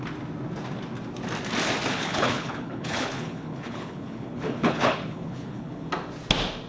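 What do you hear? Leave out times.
Groceries being put away: food packages handled and rustled, and the refrigerator's freezer and fridge doors opening and closing, with scattered knocks.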